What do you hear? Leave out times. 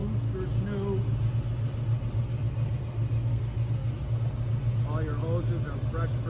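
A 1970 Ford Mustang Mach 1's 351 Cleveland V8, converted from a two-barrel to a four-barrel carburettor and freshly tuned up, idling steadily, heard close to the open engine bay.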